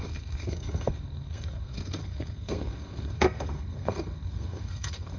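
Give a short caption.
Scattered clicks and knocks of wooden beehive frames and boxes being handled during a hive inspection.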